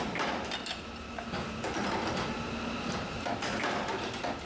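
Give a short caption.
Metal drawer-handle parts being worked at a factory bench machine.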